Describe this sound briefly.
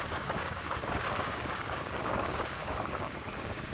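Outdoor street noise.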